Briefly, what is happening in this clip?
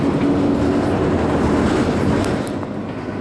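Mercedes-Benz Citaro city bus's rear-mounted OM 457 hLA six-cylinder diesel idling at standstill, a steady hum heard from behind the bus.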